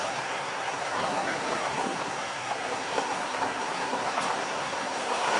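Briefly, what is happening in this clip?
Komatsu D31P crawler bulldozer running as it pushes forward, with the steel tracks rattling in a steady clatter of small clicks over the engine noise.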